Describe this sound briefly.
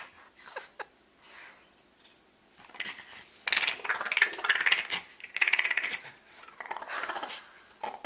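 Boston Terrier vocalizing in short, irregular, breathy bursts of grunts and whines, with brief pauses between them.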